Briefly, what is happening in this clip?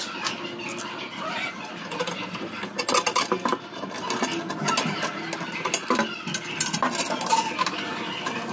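Metal parts clinking and tapping as steel square tubing, a pillow-block bearing, bolts, a screwdriver and pliers are handled and fitted together on a wooden workbench. There are scattered sharp clinks, some louder, with quieter handling between them.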